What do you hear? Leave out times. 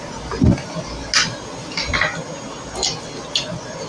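A person chewing food.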